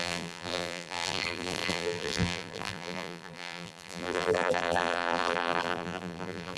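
Studio audience laughing, with a big swell of laughter about four and a half seconds in, over small clinks of china teacups and a metal teapot being handled.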